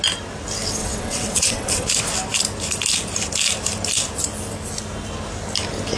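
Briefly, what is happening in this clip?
Hand-twisted pepper mill grinding black peppercorns.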